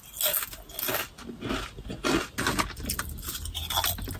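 Potato chips crunching as they are bitten and chewed, in a string of short, irregular crunches, the first bite the loudest.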